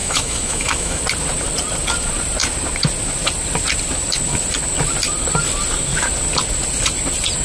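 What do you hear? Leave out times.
Close-up eating sounds.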